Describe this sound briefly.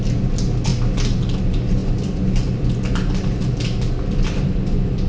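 Foil booster-pack wrappers crinkling and trading cards being handled, in short irregular rustles over a steady low hum.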